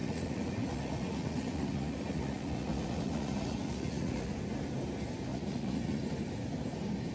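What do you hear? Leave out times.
LHB coaches of an Indian Railways express train running past at speed, a loud, dense rumble of wheels on rail.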